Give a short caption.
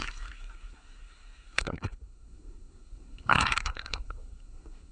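Water heard underwater: a steady low rumble of moving water.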